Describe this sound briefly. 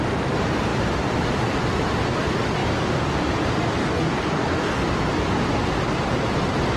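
Fukiwari Falls, a broad waterfall spilling over a wide rock shelf, making a steady rushing of falling water that never changes in level.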